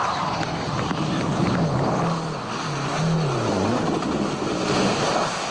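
Lancia Delta rally car's turbocharged four-cylinder engine running hard as it passes, its revs climbing and dropping several times in quick succession.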